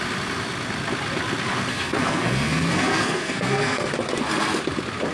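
Four-wheel-drive's engine running as it crawls over a boulder, with a couple of short rises in revs and one sharp knock about one and a half seconds in.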